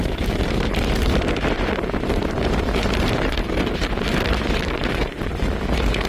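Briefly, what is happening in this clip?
Gusty wind blowing across the microphone: a loud, rough rumble that swells and eases.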